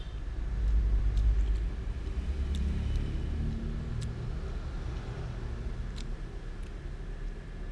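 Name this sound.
traffic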